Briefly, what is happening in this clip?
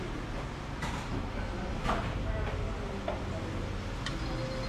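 Busy street-stall ambience: a steady low rumble of traffic and background voices, with several sharp clinks of metal tongs and a ladle against a metal pot and ceramic bowls.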